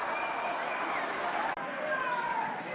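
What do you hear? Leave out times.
Basketball being dribbled on a hardwood gym floor, with sneakers squeaking a few times and a crowd of spectators shouting and cheering, echoing in the large gym.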